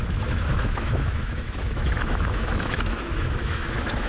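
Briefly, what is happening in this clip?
Wind rushing over the microphone of a mountain bike's camera, with the steady rumble of the tyres on a rocky dirt trail and occasional sharp knocks as the bike hits rocks and bumps.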